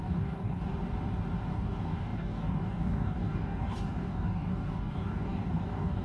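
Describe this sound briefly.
Steady cabin noise of a jet airliner descending on approach to land: a low, even roar of engines and rushing air, with a faint steady hum above it.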